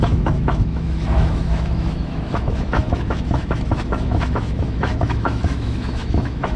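Irregular metal clicks and clinks as locking pliers and steel parts are handled, over a steady low machine hum.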